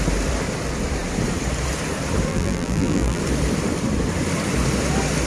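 Small surf breaking on a sandy beach, with wind buffeting the microphone as a steady low rumble.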